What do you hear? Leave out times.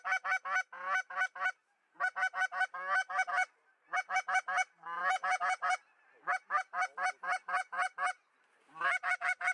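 Geese calling in flight.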